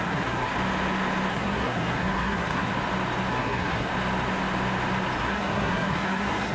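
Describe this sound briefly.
Branson compact tractor's diesel engine running at a steady speed.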